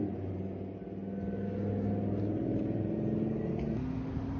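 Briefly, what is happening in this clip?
Lamborghini Huracán Spyder's V10 accelerating past.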